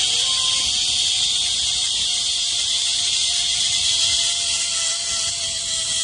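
Zipline trolley pulleys running fast along a steel cable: a steady, high-pitched whirring hiss with a faint low hum beneath, as the riders glide down the line.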